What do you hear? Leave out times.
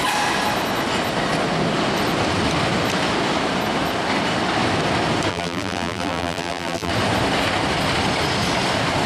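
Electric multiple-unit train rolling slowly over the station pointwork, its wheels clattering steadily over rail joints and crossings.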